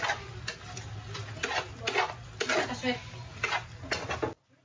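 A spatula scraping and knocking against a frying pan in repeated strokes, about two a second, as pork fat chunks are stirred in sauce. The sound cuts off abruptly near the end.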